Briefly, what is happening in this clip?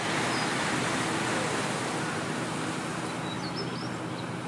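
Small waves washing onto a pebble beach, a steady rushing wash, over the low steady hum of a tour boat's engine running at its landing.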